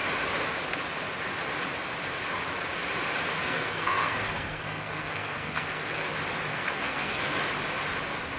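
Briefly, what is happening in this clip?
Steady hiss of rain falling on roofs and pavement.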